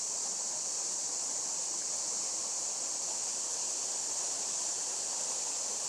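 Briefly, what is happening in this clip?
Steady rushing of a shallow woodland stream over stones, an even high hiss.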